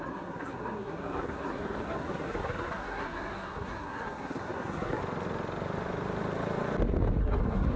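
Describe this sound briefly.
Riding a motorcycle through traffic.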